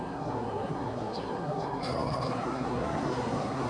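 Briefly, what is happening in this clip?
Steady rumble of distant traffic.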